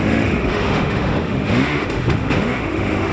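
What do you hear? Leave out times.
Motocross dirt bike engine running hard, its pitch rising and falling again and again as the throttle is worked through the gears.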